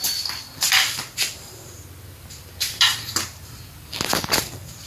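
A few scattered light clicks and knocks of tools and parts being handled, the loudest pair about four seconds in, over a faint low hum.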